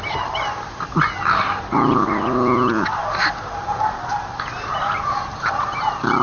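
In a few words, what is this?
dog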